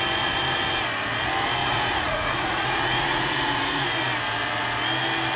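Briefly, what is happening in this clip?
DJI FPV drone's brushless motors and propellers whining steadily, the pitch dipping and recovering a few times as the throttle changes.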